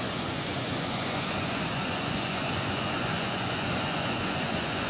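Flash-flood torrent of muddy water rushing steadily down a dry riverbed, a continuous even roar of moving water.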